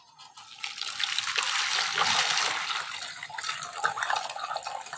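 Dissolved palm-sugar (gula merah) syrup poured from a pot through a wire-mesh strainer into a plastic basin: a steady splashing pour that builds about a second in and cuts off abruptly at the end.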